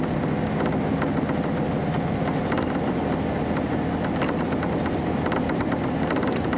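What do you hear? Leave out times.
Interior running sound of a KiHa 31 diesel railcar: a steady diesel engine drone over wheel and rail rumble.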